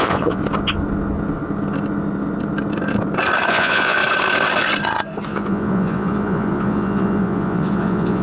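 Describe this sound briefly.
Spoon stirring iced coffee in a stainless steel tumbler: a few clinks of ice against the metal early on.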